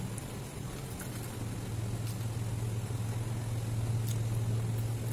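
A steady low hum, the loudest sound throughout, with a few faint soft clicks as fingers tear and handle a luchi.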